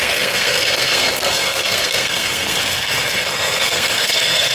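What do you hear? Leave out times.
Battery-powered Rail King toy steam locomotive running along plastic track, its small motor and gears whirring steadily with a light rattle.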